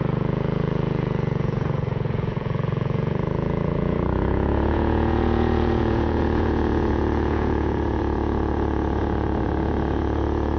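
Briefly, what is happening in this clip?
A 420 cc single-cylinder minibike engine running under load as the bike is ridden.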